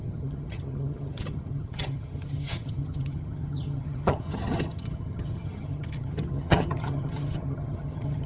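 A few sharp metal clicks and knocks as a hand takes hold of the loose engine and carburetor of a 1968 Honda CT90, loudest about four and a half and six and a half seconds in, over a steady low hum. A bird gives one short falling chirp about three and a half seconds in.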